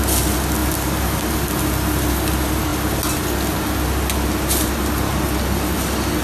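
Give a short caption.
Yakitori skewers sizzling over a commercial gas grill with charcoal burning on it: a steady hiss over a low hum, with a few sharp pops or clicks.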